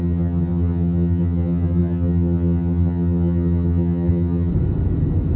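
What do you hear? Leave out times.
Steady cabin noise of an Airbus A320-216 in flight, heard inside the cabin from a window seat: a constant low roar of its CFM56 engines and airflow with a faint steady whine on top.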